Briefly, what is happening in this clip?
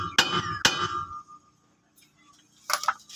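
Hammer blows on the steel propeller shaft's flange joint, sharp metallic strikes that ring.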